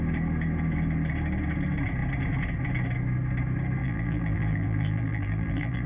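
A vehicle engine running steadily at a low, even pitch, which shifts slightly a couple of times.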